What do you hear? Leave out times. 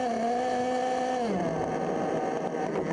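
An RC monster truck's small two-stroke engine running close up, revving up and down again and again between stretches at a steady lower pitch.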